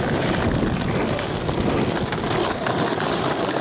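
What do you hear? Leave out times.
Skateboard wheels rolling over rough concrete, broken by several sharp clacks of board pops and landings, and a board grinding along a concrete ledge.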